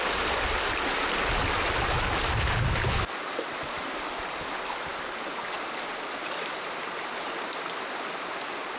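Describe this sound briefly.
Shallow rocky stream flowing steadily.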